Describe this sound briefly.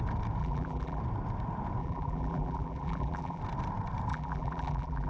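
Steady wind rumble on the microphone and tyre noise of a slow road ride along asphalt, with a constant mid-pitched hum and small ticks and rattles throughout.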